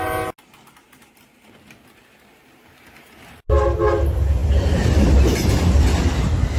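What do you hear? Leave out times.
Diesel freight locomotive approaching.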